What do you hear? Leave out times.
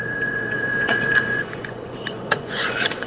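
A few faint, sharp clicks at a computer.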